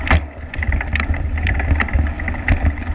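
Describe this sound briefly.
Mountain bike riding over dirt and rough grass: heavy wind rumble on the microphone, with a steady run of rattles and knocks from the bike jolting over the ground.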